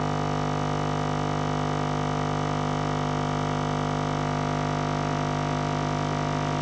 Nespresso coffee maker machine, Krups Essenza Mini XN1108.21 model, Recorded with a Zoom H2n.
coffeemachine, coffeemaker, coffee-maker, nespresso, coffee-machine